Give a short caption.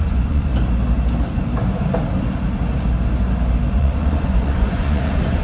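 Chicago CTA Green Line train running on the steel elevated track, heard from inside the front car: a steady low rumble with scattered clicks of the wheels over rail joints.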